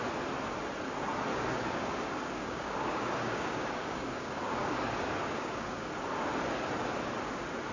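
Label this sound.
rowing machine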